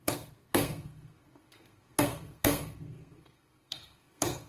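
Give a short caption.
Hammer striking a steel pin punch held on an old adjustable spanner clamped in a bench vise, to drive out the pin that holds its worm screw. About a dozen sharp metallic taps, mostly in pairs, each ringing briefly.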